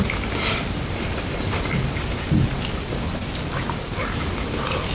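A person eating barbecue chicken and rice: quiet chewing with a few short mouth sounds, the sharpest just after the start and another under half a second in.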